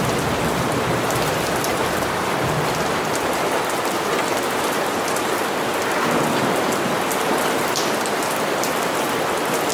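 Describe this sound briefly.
Gentle, steady rain falling with no thunder: an even hiss of many drops, with a few sharper drop ticks standing out now and then.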